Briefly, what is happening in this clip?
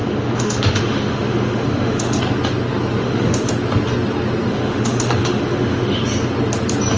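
Computer keyboard keystrokes and mouse clicks.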